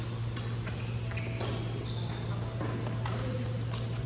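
Badminton rally: a few sharp racket strikes on the shuttlecock and short high-pitched shoe squeaks on the wooden court, over a steady low hum.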